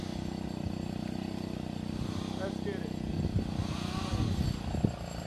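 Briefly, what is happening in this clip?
Stihl HT 133 gas pole saw's small 4-MIX engine idling steadily.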